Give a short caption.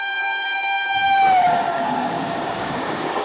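Indian Railways electric locomotive sounding a long two-note horn as it approaches. The horn grows steadily louder.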